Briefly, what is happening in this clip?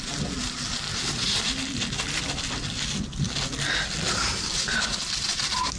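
Thin plastic bag of chili paste crinkling and rustling in the hands as it is untied and squeezed open.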